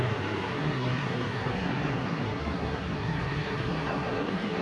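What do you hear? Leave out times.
Steady rushing noise of milk payasam simmering in an open aluminium pressure cooker on a gas burner, while a ladle stirs it.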